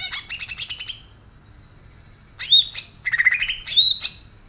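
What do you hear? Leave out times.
Green leafbird (cucak ijo) singing loudly in repeated bursts of quick rising chattering notes. A few harsh, rough rasps break in, sparrow-like chatter in the style of a Eurasian tree sparrow that the bird has learned to mimic.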